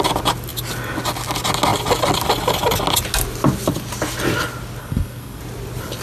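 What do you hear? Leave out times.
Cotton swab scrubbed back and forth over the bare solder pads of a circuit board, cleaning them after the chip was removed.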